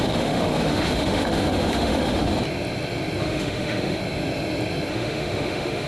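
Broth at a rolling boil in a large stainless steel stockpot, a steady bubbling. It cuts off abruptly about two and a half seconds in, leaving a quieter steady background hiss.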